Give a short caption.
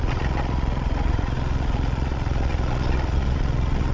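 Motorcycle engine running steadily.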